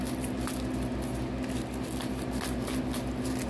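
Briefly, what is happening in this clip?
Tarot cards being shuffled by hand: a long run of soft, irregular card clicks and flicks. A steady low hum sits underneath.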